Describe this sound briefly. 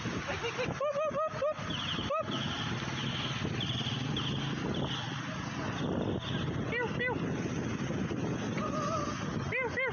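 Rushing wind and road noise from riding a bicycle along a town street among other riders and traffic.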